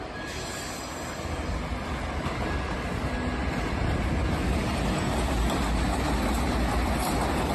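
An R142 subway train rolling over the steel elevated structure as it comes around the curve and into the station. The rumble grows steadily louder as the cars draw alongside.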